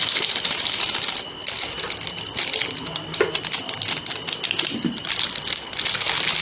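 Foil spice sachet crinkling and rustling as it is squeezed and shaken to empty out the powder, in several bursts of dense crackle with short pauses between.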